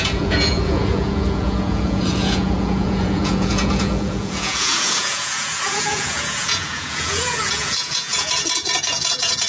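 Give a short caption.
Arc welding on the seam of a rolled steel rim band: a steady electrical hum with the crackle and sizzle of the arc and a few sharp clicks.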